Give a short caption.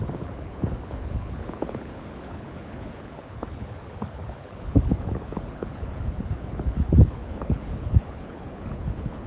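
Footsteps on fresh snow.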